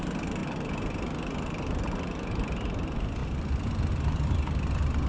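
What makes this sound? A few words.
traffic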